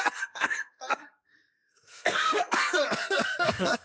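Men laughing hard in short rapid bursts, breaking off for about a second, then starting up again.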